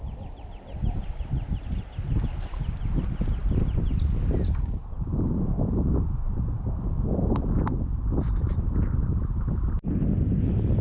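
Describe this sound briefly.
Wind buffeting the microphone in uneven gusts, with indistinct voices of people in the background.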